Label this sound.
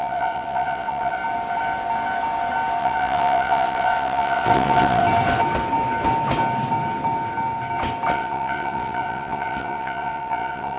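crossing bell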